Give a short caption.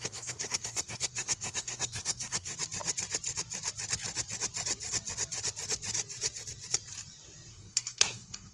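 Hand saw cutting through a thick root of a serut (Streblus asper) bonsai stock in fast back-and-forth strokes.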